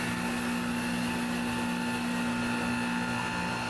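Hunter Revolution automatic tire changer running, its drive turning the wheel while the mount head works the tire off the rim: a steady machine hum with several held tones.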